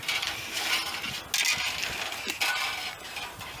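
A steel drain-snake cable scraping as it is worked back and forth through a radiator core tube clogged with oil sludge: a rough, rasping metal scrape, louder for a moment about one and a half seconds in.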